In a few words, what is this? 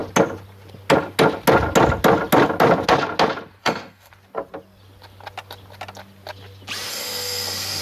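power drill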